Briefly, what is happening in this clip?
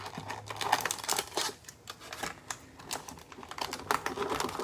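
Foil trading-card packs rustling and clicking as they are pulled one by one from a cardboard box and stacked on a tabletop.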